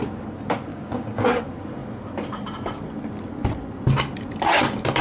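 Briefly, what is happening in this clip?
Foil trading-card packs crinkling and rustling as they are pulled out of an opened hobby box and set down in stacks, with sharp ticks and taps of cardboard and packs. A few clicks come first.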